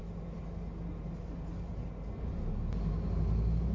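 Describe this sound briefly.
Scania N230UD double-decker bus's five-cylinder diesel engine heard from the upper deck as the bus drives.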